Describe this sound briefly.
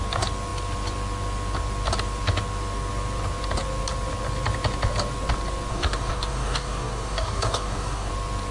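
Typing on a computer keyboard: scattered, irregular keystrokes over a steady low hum.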